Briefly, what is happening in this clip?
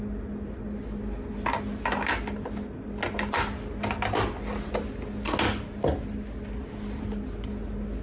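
Short clicks and knocks from small objects being handled on a lab bench.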